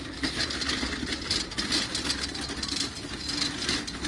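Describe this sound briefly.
A motor vehicle's engine running steadily at idle, a continuous low hum, with frequent short rustles and knocks on top.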